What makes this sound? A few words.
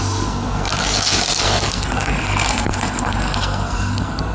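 plastic bag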